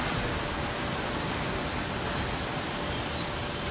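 Steady road traffic noise: an even low rumble and hiss of passing vehicles.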